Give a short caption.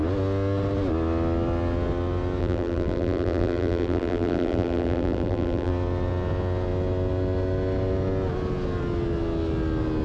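Yamaha R3's parallel-twin engine under way on track.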